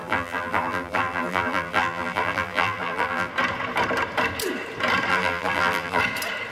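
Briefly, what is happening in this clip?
Several kitchen knives chopping fast on wooden cutting boards as a percussion routine, a dense, rhythmic run of sharp clicks and knocks.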